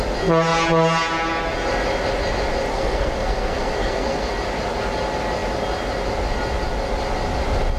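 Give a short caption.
EMD diesel road-switcher locomotive's engine running steadily.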